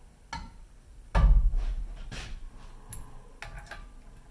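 Clicks and knocks from an outboard propeller and its prop nut being handled and turned to line up the cotter-pin hole. There are several separate sharp clicks, with one heavier knock about one and a half seconds in.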